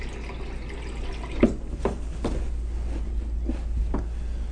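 Kitchen faucet running water into a measuring cup, with a few light knocks and clinks as the cup and tap are handled.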